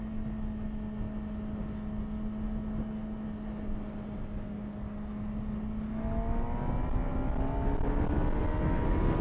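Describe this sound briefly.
Sportbike engines at road speed under heavy wind rush on the microphone.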